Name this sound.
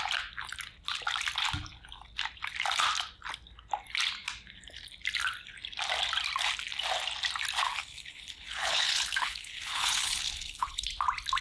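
water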